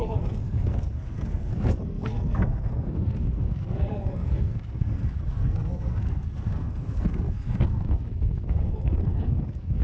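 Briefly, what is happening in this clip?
Hoofbeats of a horse cantering on grass, heard from the saddle under a heavy low rumble.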